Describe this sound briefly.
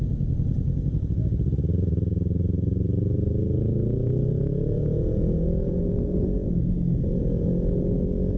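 Kawasaki Ninja 300 parallel-twin engine with a custom exhaust, heard from the rider's seat while riding.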